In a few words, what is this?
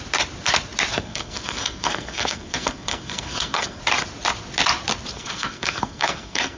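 playing cards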